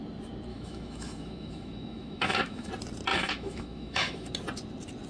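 Handling of stiff, brand-new playing cards: three sharp snapping clicks about a second apart as cards are slid and flicked from the face of the deck, with a few lighter ticks around them.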